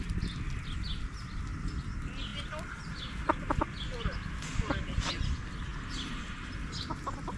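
Domestic hens clucking in short calls, a few around the middle and again near the end, while small birds chirp high and often over a steady low rumble.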